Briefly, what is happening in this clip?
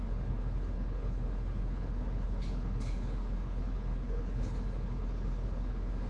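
Steady low rumbling hum of indoor shop ambience.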